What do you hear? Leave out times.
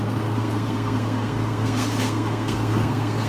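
A steady low electrical or fan-like hum in a small room.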